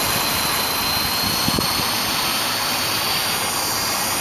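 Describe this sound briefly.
Electric 450-size RC helicopter (EXI-450) hovering low: a steady high whine from the motor and gears over the whoosh of the rotor blades, its pitch rising and falling as the throttle changes.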